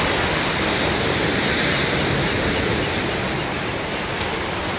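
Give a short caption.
Ocean surf.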